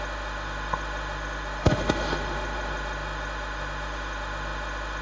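Steady electrical mains hum, with one sharp click about two seconds in.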